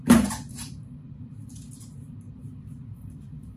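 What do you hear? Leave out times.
Knocks and scrapes of a TOA TS-780 conference system central unit, a metal rack box, being turned around by hand on a cardboard box.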